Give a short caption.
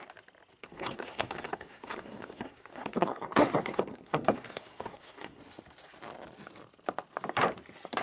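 Clear plastic clamshell packaging crinkling and crackling in irregular bursts as hands pull a cloth cape free of it.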